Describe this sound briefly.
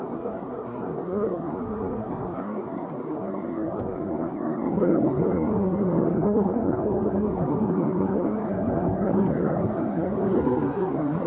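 Airbus A380 climbing out after takeoff, its four turbofan engines at climb thrust.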